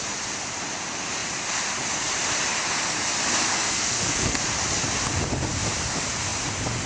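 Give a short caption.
Heavy storm surf breaking and washing white over rocks, with wind buffeting the microphone.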